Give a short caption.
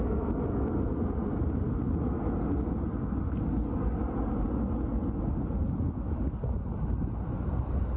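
Continuous roar of a heavy jet's engines as it passes overhead after departure, rough with wind buffeting the microphone.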